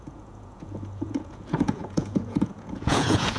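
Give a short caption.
Handling noise from a handheld camera being moved about.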